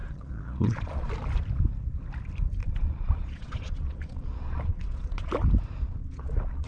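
Bare feet wading through shallow water and soft mud, each step a splash and squelch, about one a second, the loudest about five and a half seconds in.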